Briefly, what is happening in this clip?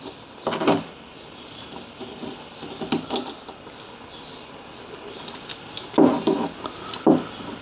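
Small electric screwdriver driving screws back into a small-engine carburetor during reassembly.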